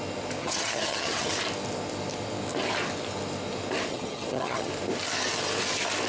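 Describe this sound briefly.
A metal spoon stirring thick, airy cottage-cheese batter in a plastic bowl: an uneven run of soft swishes and scrapes.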